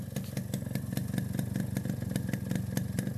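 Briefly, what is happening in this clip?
Yamaha RX 100's two-stroke single-cylinder engine running with a rapid, even beat on its first start after restoration.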